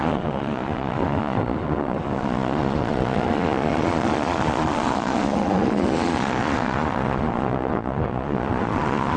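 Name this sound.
traffic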